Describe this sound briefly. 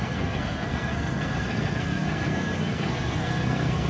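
ALCO WDM-3A diesel-electric locomotive's V16 engine running as the locomotive approaches hauling a freight rake.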